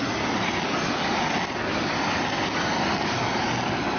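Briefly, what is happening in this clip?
Handheld butane kitchen blowtorch burning with a steady hiss as its flame sears salmon nigiri.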